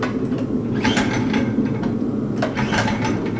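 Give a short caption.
Predator single-cylinder minibike engine being pull-started.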